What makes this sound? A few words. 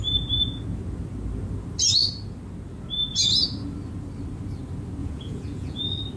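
bird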